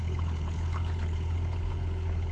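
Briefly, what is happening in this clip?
An engine idling steadily with a constant low hum.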